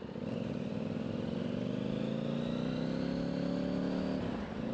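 Triumph America 790's parallel-twin engine pulling up through the revs under acceleration, heard from the rider's seat. Its pitch rises steadily, drops briefly about four and a half seconds in at a gear change, then starts rising again.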